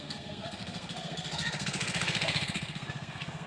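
Small motorcycle engine passing close by, its steady pulse growing louder to a peak about two and a half seconds in, then falling away.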